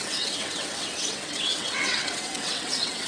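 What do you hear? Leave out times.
Birds chirping and calling steadily.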